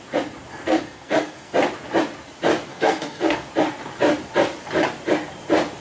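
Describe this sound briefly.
Narrow-gauge steam locomotive pulling a train away.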